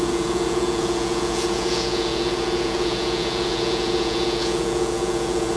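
Steady hum of industrial machinery running nearby: an even drone with two strong, unchanging tones over a low rumble.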